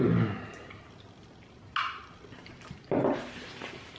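Eating and drinking at a table: a gulp from a glass bottle just after the start, a sharp click of a plastic fork against a takeaway food container about two seconds in, and another swallow or mouth sound about three seconds in.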